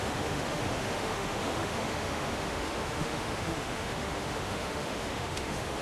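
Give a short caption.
Shallow river water rushing over a gravel riffle: a steady, even rush.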